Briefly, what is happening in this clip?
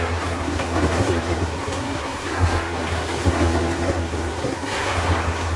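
Concrete mixer running: a steady low machine hum with a continuous rushing, churning noise over it.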